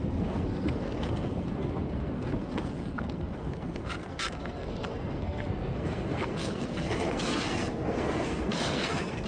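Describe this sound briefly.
Steady rush of river water with wind buffeting the microphone, broken by a few short, sharp knocks.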